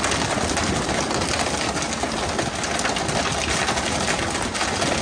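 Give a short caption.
A fishing boat's engine running steadily, with a dense patter of small knocks and clatter over it throughout.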